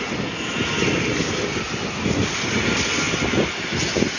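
Northern passenger multiple-unit train passing close by at speed: steady rumble and clatter of its wheels on the rails.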